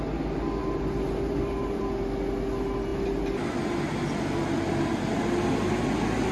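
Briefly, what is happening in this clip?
Diesel engines of a Caterpillar wheel loader and a loader tractor running under load while pushing and packing chopped corn silage.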